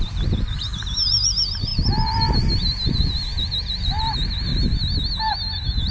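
Wind rumbling on the microphone in open country, over long high warbling bird calls that wobble quickly in pitch, joined by a few short, lower bird calls.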